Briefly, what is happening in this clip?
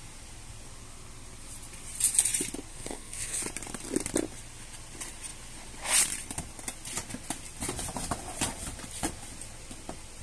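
Cats scuffling at play on a hard floor.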